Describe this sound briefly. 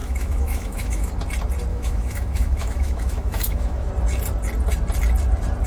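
Two prairie dogs chewing pieces of sweet pumpkin (kabocha): rapid, irregular small wet clicks of their nibbling, over a low steady hum.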